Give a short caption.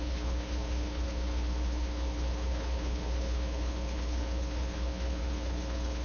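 Steady electrical mains hum, with a ladder of buzzing overtones and an even hiss over it, and no voice coming through: only the hum and hiss of the sound system or recording chain are heard.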